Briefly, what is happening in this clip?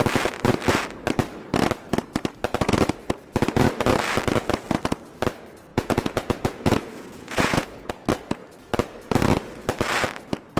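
Consumer fireworks finale of XL aerial cakes and 6-inch canister shells firing and bursting.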